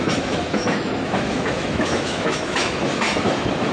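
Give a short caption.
Train running along the track, heard from inside a carriage at the window: a steady rumble of wheels on rails with irregular clicks and knocks from the rail joints.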